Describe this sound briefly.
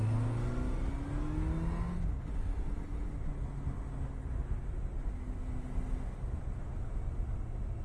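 Yamaha Fazer's inline-four engine accelerating.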